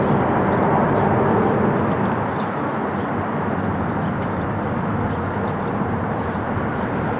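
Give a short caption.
Qatar Airways Boeing 777 on final approach with gear down, its twin GE90 turbofans rumbling as it flies away and the sound fades steadily.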